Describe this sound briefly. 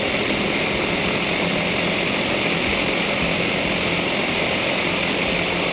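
Electric hand blender with a chopper-bowl attachment switches on and runs steadily, pureeing pancake batter.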